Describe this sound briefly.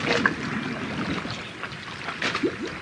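Small waves lapping at the water's edge: a low, steady wash broken by irregular little splashes.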